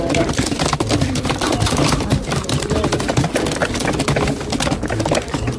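Domestic pigeons pecking grain off brick paving: a fast, irregular patter of small clicks.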